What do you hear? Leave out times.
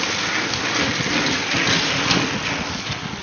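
A group of racing bicycles passing close by on a wet road.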